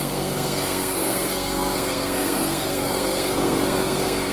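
Bench grinder running steadily with a steady motor hum, as the steel jaws of a pair of pliers are held against its spinning abrasive wheel, which adds a continuous hiss of the metal being smoothed.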